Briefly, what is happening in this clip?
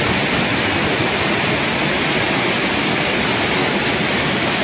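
Waterfall rushing steadily, several thin cascades falling down a rock face into a pool.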